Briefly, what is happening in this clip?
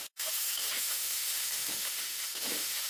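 Pieces of eel sizzling as they fry in a steel wok, stirred and turned with a metal spatula that scrapes and knocks against the pan. The frying breaks off abruptly and picks up again a few times.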